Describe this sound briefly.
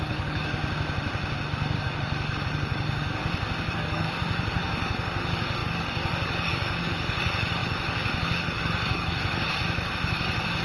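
Jet ski engines running steadily at speed over open sea, with a constant rush of water and air.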